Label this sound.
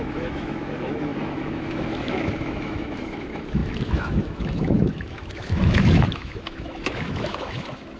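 outboard motor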